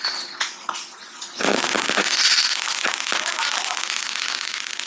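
Soft wet squishes and clicks of fingers mixing rice and dal on a plate. About one and a half seconds in, a loud, rapid crackling starts suddenly and keeps going.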